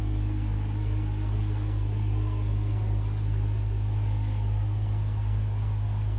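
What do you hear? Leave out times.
Steady low engine drone heard from inside a small vehicle's cab as it creeps through a truck wash, with water spray hitting the cab windows.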